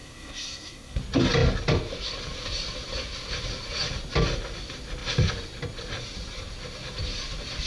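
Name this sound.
faucet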